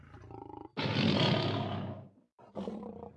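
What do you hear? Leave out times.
Tiger roaring.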